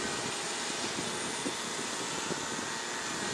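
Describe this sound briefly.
Steady aircraft-like whirring noise.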